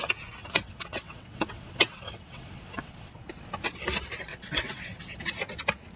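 Paper plate being folded and handled: faint, irregular crackling rustles and small creasing clicks as the cut points are bent upward, busier in the second half.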